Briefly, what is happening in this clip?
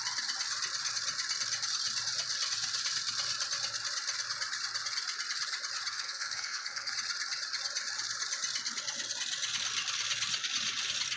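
Tractor-driven rice mill running, with a steady, dense rattling hiss of the machinery and milled rice grains spilling from its outlet.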